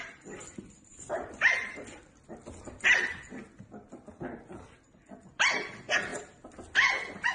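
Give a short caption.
A dog barking: about a dozen short barks in loose groups.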